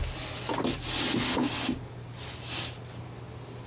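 A sheet of drywall being manoeuvred by hand into place, the board scraping and rubbing against the wall and floor in two stretches, with a few light knocks.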